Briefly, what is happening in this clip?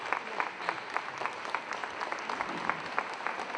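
Audience applauding steadily: many hands clapping at an even, sustained level.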